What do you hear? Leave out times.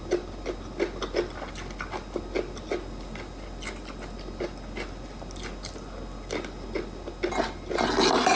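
Close-miked eating: chewing and small wet mouth clicks throughout.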